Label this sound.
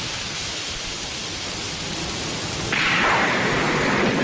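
thunderstorm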